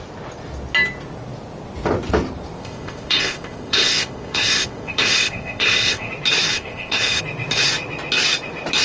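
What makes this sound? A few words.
file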